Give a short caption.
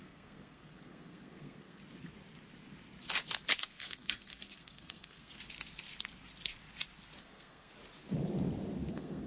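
Rain with rolling thunder.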